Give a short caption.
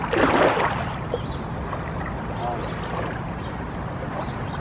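Small waves lapping on a lake shore over a steady low rumble.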